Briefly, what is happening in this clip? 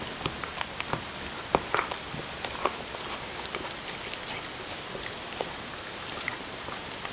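Shetland sheepdog gnawing a hard chew bone: irregular crunches and clicks of teeth on the bone, with a few short wet licking sounds.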